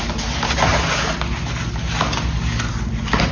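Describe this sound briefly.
Packing paper and wrapping being handled and unrolled by hand, rustling softly.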